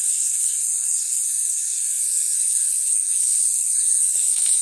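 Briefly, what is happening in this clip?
Chili bean paste being spooned into a plastic jar.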